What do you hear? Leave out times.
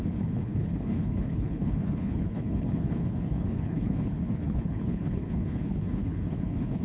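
Steady low rumble of a Boeing 757's engines and rushing air, heard inside the passenger cabin on approach, with a faint steady high tone above it.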